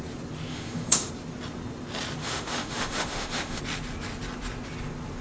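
Serrated bread knife sawing back and forth through a loaf of homemade cassava bread, a rasping stroke about three or four times a second, after one sharp click about half a second in.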